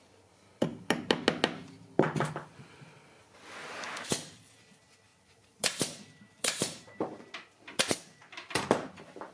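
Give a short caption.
Upholstery tools at work on a wooden chair frame and its new seat cover: clusters of sharp clicks and knocks.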